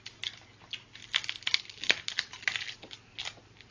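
Cooked snow crab leg shells being cracked and snapped apart by hand. A quick run of sharp cracks and crunches comes thickest between about one and three and a half seconds in.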